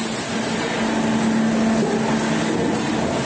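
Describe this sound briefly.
Rotary veneer peeling lathe running and peeling a log into veneer: a loud, steady machine din with a motor hum that comes and goes and shifts slightly in pitch.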